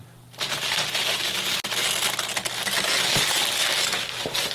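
Plastic shrink-wrap on a case of bottled water crinkling and rustling as the case is handled and carried, with a few light knocks; loudest about three and a half seconds in.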